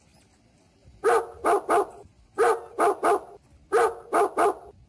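Loud barks close by, nine in all, in three quick groups of three that begin about a second in and stop shortly before the end.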